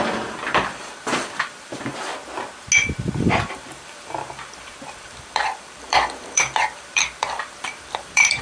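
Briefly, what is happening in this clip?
Metal cutlery and dishes clinking and clattering in irregular sharp knocks, scrapes and clicks.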